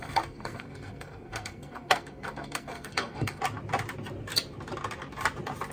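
Small, irregular hard-plastic clicks and taps as an action figure is handled and fitted into an opened plastic toy shark.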